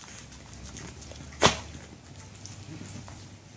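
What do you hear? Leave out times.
Small long-haired dog being sick: quiet retching noises.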